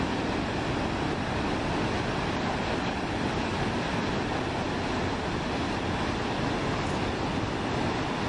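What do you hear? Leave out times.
Waterfall rushing: a steady, even noise of falling water that holds the same level throughout.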